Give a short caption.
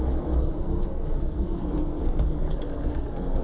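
Cabin sound of a Prevost commuter coach under way: steady diesel engine and road rumble. The engine note rises and falls through much of the ride as the bus speeds up and slows.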